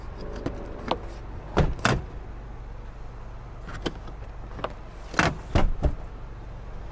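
Rear seatbacks of a 2020 Acura RDX released one at a time with the cargo-area levers and dropping flat, each giving a pair of sharp thumps after a few light lever clicks. The second pair, about five seconds in, is the louder.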